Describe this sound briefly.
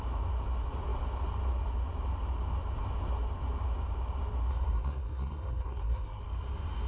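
Motorcycle on the move: steady engine and road noise under a heavy low rumble.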